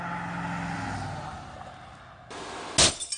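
An older car driving past, its engine note falling as it goes by. About two and a half seconds in, a sudden loud crash of breaking glass, followed by tinkling pieces.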